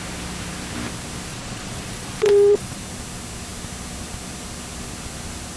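Steady hiss with a faint hum, and a single short beep about two seconds in.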